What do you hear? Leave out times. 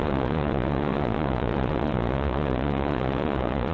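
Loud steady rushing noise of a zipline ride: wind on the camera's microphone and the trolley running along the steel cable.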